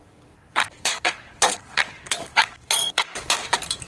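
A quick, irregular run of about a dozen sharp cracks, a few each second, starting about a second in, after a short quiet gap.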